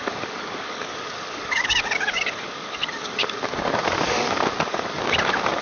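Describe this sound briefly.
Wind rushing over the microphone and tyre noise from a road bike riding on a wet road.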